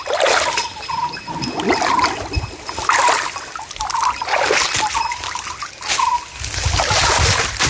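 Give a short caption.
River water splashing and trickling as a wet cast net with a large rohu caught in it is handled and lifted in shallow water. The water drips and sloshes steadily, with irregular louder splashes.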